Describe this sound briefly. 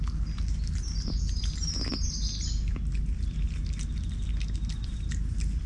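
Birds chirping in bursts of short high notes over a steady low background hum.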